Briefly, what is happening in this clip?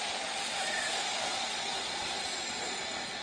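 Nishitetsu 6050-series electric train starting to pull out: a steady hiss of air that began just before.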